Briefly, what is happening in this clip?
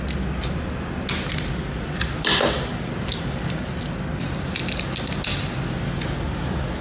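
Cooked crab shell crackling and snapping as it is pulled apart by hand and chewed by a cat: scattered sharp clicks.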